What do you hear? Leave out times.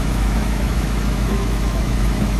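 Mudjacking truck rig's engine running steadily with a low rumble, under the hiss of heavy rain.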